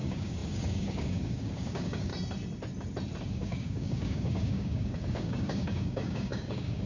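Freight train of open-top gondola cars rolling past: a steady rumble of steel wheels on the rails, with a running scatter of clicks and clacks as the wheels pass over the rail joints.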